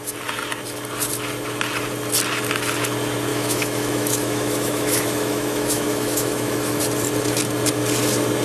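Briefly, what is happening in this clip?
Lab mice scratching and scrabbling in their cages, many small irregular clicks, over a steady low hum that slowly grows louder.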